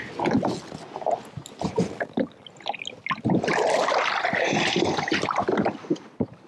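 Sea water splashing and sloshing at the side of a drifting Sea-Doo jet ski, with scattered knocks on the hull. The splashing grows louder about three and a half seconds in.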